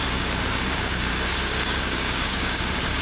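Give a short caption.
Creality Falcon 2 22 W diode laser engraver running while it engraves plywood: its fan and air assist give a steady noise, with a few faint clicks.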